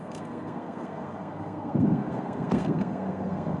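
A pickup truck's door being shut: one sharp thump about two-thirds of the way through, over low steady handling and movement noise.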